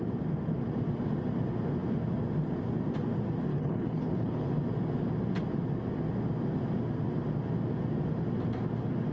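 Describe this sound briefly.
Steady cabin noise of a jet airliner in flight: the engines and the rush of air past the fuselage, a low, even noise that doesn't change.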